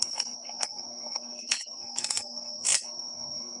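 Small clicks and scrapes of a Nikkor 50mm f/2 lens being offered up and turned against a Nikon EM camera's lens mount: a few scattered ones, a cluster a little past two seconds in and a slightly louder one near three seconds. A steady electrical hum with a high whine sits underneath.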